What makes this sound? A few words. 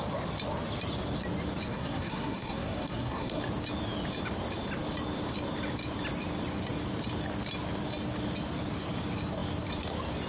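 insects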